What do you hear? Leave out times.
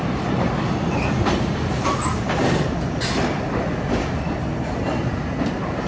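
R62A New York City subway train running, a steady rumble with irregular clicks and clatter of its wheels over the rail joints.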